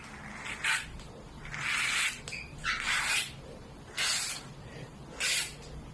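Pet slicker brush drawn through the single-strand macramé cord fringe, combing it out: six short brushing strokes, about one a second.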